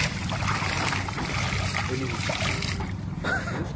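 Water splashing and sloshing in shallow water, busiest in the first three seconds and easing off after, over a steady low rumble.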